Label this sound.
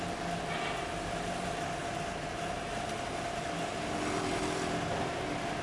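traffic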